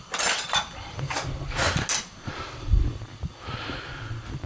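Metal kitchen utensils rattling and scraping in a kitchen drawer in a few short bursts, then a low thump about two and a half seconds in.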